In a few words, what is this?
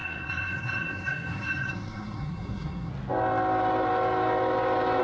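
train horn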